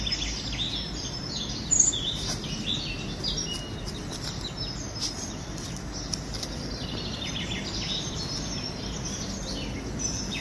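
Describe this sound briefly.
Birds chirping and calling over a faint outdoor background hiss.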